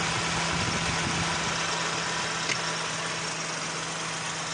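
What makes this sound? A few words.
car engine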